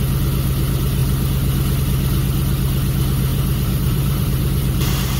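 GM LS-series V8 engine idling steadily, with an even low hum and fine rapid firing pulses.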